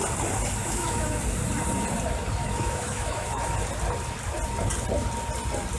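Outdoor poolside ambience: a steady low rumble with faint distant voices and a thin, steady high-pitched hum.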